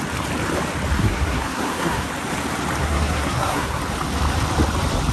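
Wind buffeting the microphone in uneven low gusts over the steady rush of water from a small boat moving across open water.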